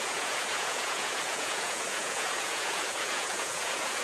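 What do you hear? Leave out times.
Powermax 45 plasma cutter cutting half-inch steel plate.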